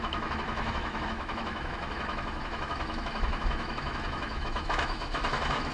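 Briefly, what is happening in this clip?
Inverted roller coaster train climbing its chain lift hill: a steady mechanical rumble and clatter.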